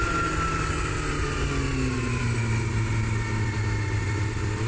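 Yamaha sportbike engine running on the open road, heard close up from the fuel tank. Its pitch sinks slowly for about three seconds as the bike eases off, then climbs again near the end as it pulls away.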